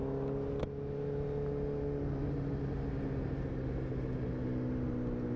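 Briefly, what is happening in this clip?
Sportbike engine heard from on board while riding.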